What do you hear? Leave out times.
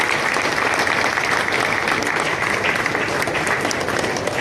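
An audience applauding: many people clapping their hands together at a steady level.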